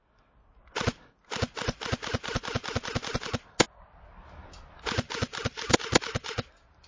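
Airsoft electric gun firing in bursts: a single shot about half a second in, then a rapid burst of about ten shots a second lasting some two seconds, one sharp crack, and a shorter burst near the end.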